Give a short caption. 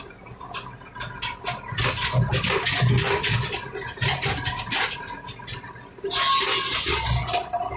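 Deutz tractor driving slowly over a rough lane, heard from inside the cab: irregular clicks and rattles over a low engine drone that swells a little in places. A brief rushing hiss comes late on.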